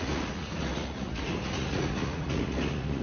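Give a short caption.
Road rumble and constant rattling of a U-Haul truck's metal cargo box while the truck drives, heard from inside the box.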